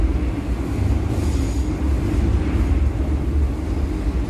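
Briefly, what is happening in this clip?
Running noise of a Metro-Cammell-built MTR M-train heard from inside the passenger car while it travels between stations: a steady, loud, low rumble of wheels on rails.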